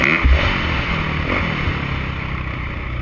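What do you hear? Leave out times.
Motocross dirt bike engine revving hard and easing off again and again as it is ridden over a dirt track, heard from on the bike.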